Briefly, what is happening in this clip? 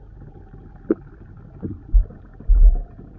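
Muffled underwater sound from a submerged camera in a garden pond: a low rumble with irregular, dull low thumps, over a dozen of them, some in quick pairs. Before that, a short high chirping bird call sounds over faint outdoor air.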